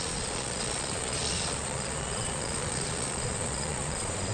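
Insects chirping in a steady high-pitched pulse, about three chirps a second, over a steady low rumble.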